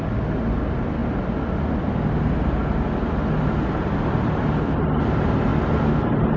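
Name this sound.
diesel locomotive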